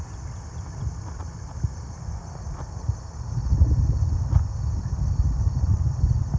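Steady high chorus of insects chirring in the grass, with gusty wind buffeting the microphone as a low rumble that grows stronger about halfway through.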